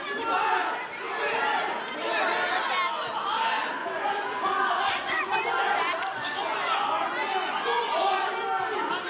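Chatter of many overlapping voices from spectators around a wrestling mat, no one voice standing out, steady throughout, in a large gym hall.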